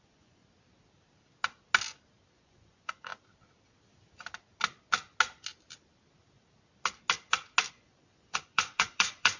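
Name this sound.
lock core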